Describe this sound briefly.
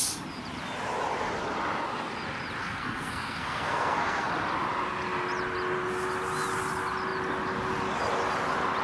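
NZR Ka and Wab class steam locomotives hauling a train slowly, with a steady hiss and working noise that swells and eases.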